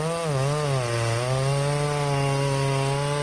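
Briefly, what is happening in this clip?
Holzfforma G666 two-stroke chainsaw, a Stihl 066/660 clone running on its out-of-the-box carburettor settings, cutting through a thick log at full throttle; its engine pitch wavers as the chain loads up in the wood.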